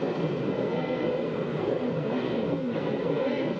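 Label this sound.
motorcycle engine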